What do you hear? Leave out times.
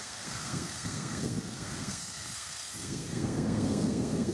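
LMS Royal Scot class steam locomotive moving off with its cylinder drain cocks open, giving a loud, continuous hiss of steam with a few brief lulls.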